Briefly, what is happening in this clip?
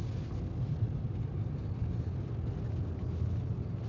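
Road and engine noise inside a moving car's cabin, a steady low rumble.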